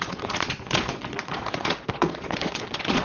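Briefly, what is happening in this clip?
Paper towel rustling and crinkling as hands pat a pork tenderloin dry.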